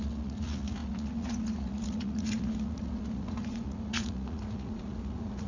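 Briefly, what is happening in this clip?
A cat eating from a plastic tray: small wet chewing clicks and smacks keep coming.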